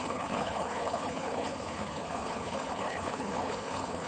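Two propeller aircraft flying past overhead, their engines making a steady drone.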